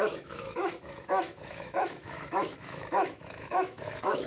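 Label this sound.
dog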